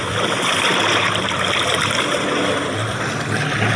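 Steady rushing of water around a moving boat, over a low engine hum.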